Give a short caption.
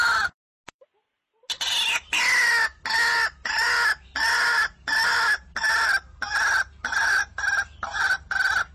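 White-breasted waterhen (ruak-ruak) calling.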